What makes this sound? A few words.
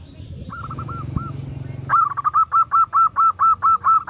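zebra dove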